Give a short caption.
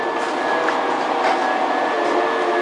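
MAN Lion's City G articulated city bus heard from inside the passenger cabin: steady engine and drivetrain hum with a high whine that slowly drops in pitch, and a few light clicks and rattles.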